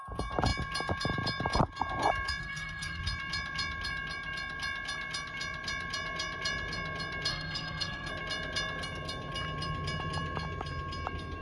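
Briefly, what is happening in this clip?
Railroad grade-crossing warning bell starting up and ringing on in a fast, even pattern as the crossing signals activate.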